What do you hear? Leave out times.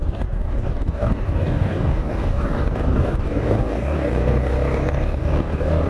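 Motorcycle engine pulling under throttle while riding.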